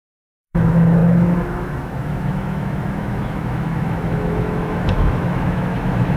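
A moment of dead silence, then the steady hum and road noise of a car driving on a highway, heard from inside the cabin. It is a little louder for the first second after it starts.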